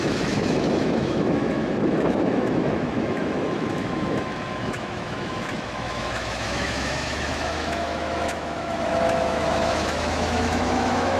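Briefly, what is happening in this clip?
DC-class diesel-electric locomotive passing close by at low speed, hauling a train of passenger coaches.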